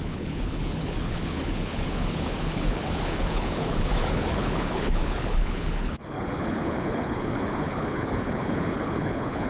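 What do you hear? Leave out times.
Steady rushing of wind and ocean surf, with wind buffeting the microphone as a deep rumble.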